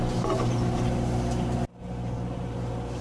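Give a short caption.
Microwave oven running with a steady hum.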